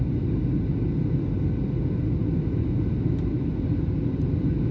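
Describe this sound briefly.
Steady cabin roar of a Boeing 737 in flight on approach, engines and airflow, with a faint constant whine.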